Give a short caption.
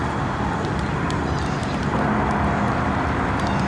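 Outdoor background hiss and hum, with house sparrows giving short, soft chirps over and over and small taps of birds pecking seed off concrete.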